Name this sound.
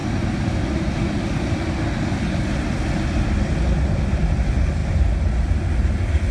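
jet airliner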